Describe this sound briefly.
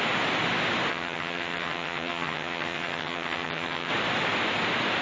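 Heavy rain falling, a steady, even rush of noise.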